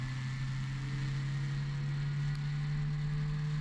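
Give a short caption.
Motorcycle engine running at steady cruising revs while riding on the open road.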